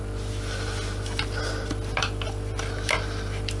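Plastic wiring cover being pulled off the yoke of a Dyson DC25 vacuum cleaner: a few sharp clicks of plastic parts working loose, over a steady low hum.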